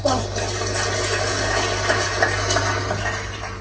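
Audience applause from a televised snooker match, heard faintly through the TV's speaker; it lasts about three seconds and fades out near the end.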